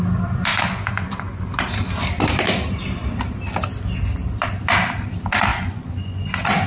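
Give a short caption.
Sharp plastic clicks and knocks from a three-pin mains plug being handled and pushed into a wall socket, about eight separate clicks spaced irregularly, over a low steady hum.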